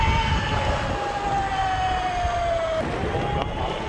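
Electric fishing reel motor whining as it winds in line. Its pitch sags slowly, breaks off about three seconds in, and resumes higher, over a steady low rumble of wind and boat noise.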